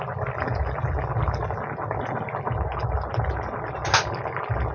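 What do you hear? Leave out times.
Vegetable curry boiling in a metal kadai over a clay stove, a steady bubbling, with a few sharp clinks of a spatula against the pan and steel bowl.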